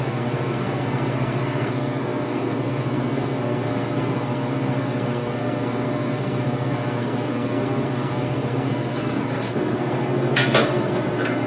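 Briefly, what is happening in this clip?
Miller Syncrowave 351 TIG welding machine running after being switched on: a steady low hum over a hiss.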